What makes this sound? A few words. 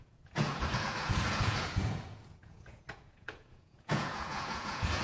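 car engine starter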